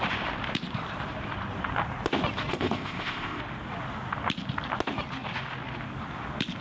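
Acid Rain firework cake firing its shots: a series of sharp bangs roughly one every second or two, with a quick cluster of three near the end, over a steady background noise.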